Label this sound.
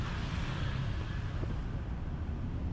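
road traffic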